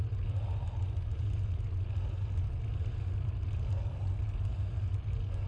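Steady low rumble of wind buffeting the microphone and tyre noise from a bicycle being ridden along a path.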